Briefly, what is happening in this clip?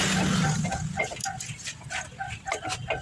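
Light metallic clicks and taps as brake shoe parts and springs are handled and fitted on a drum-brake backing plate.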